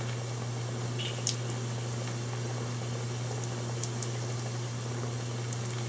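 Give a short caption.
Steam collapsing against water trapped in the dips of a wavy clear hose, in small condensation-induced water hammer events.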